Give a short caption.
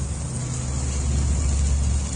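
Sambal-marinated yellow croaker sizzling in a wire grilling basket over charcoal: a steady high hiss.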